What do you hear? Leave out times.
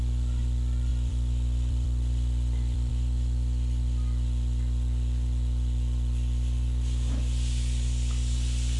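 Loud, steady electrical mains hum with a buzz of overtones on the recording.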